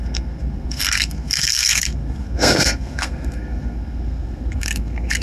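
Small pressed-glass silky beads rattling and clattering as they are poured from a plastic triangle bead tray into a small clear plastic box, in two quick bursts, then a duller knock about two and a half seconds in and a few light clicks near the end.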